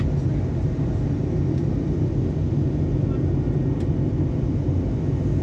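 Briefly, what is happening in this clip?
Steady low drone of an airliner's engines and airflow heard from inside the passenger cabin during the descent to land.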